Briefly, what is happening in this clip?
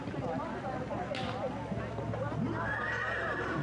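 A horse cantering around a sand show-jumping arena.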